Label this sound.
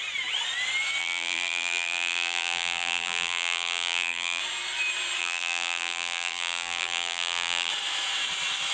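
power tool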